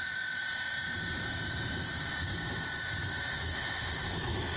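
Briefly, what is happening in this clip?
Jet engines of a jet-powered semi truck running hard: a loud, continuous rushing roar with steady high-pitched whines.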